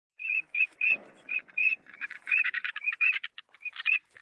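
Many short, high chirping calls repeating rapidly and overlapping, with a brief rustle about a second in.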